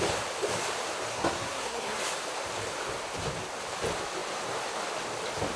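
Steady rush of open-ocean waves and wind as a sailing catamaran moves along, with wind buffeting the microphone in small, uneven surges.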